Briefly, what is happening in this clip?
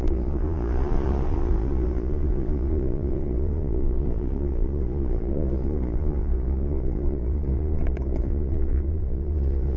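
Wind buffeting the microphone of a camera on a moving bicycle: a loud, steady low rumble.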